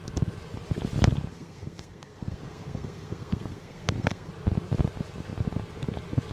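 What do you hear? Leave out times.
A double-decker bus on the move, heard from inside: the engine runs steadily under frequent knocks and rattles, with voices in the background.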